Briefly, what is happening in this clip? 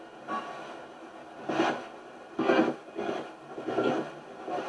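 Spirit box sweeping through radio stations.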